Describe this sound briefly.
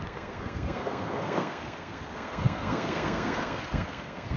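Wind buffeting the microphone over surf washing on the beach.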